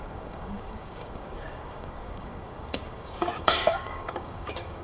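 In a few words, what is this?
cookware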